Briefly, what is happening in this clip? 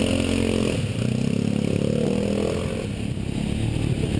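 Quad bike engine running steadily under the rider.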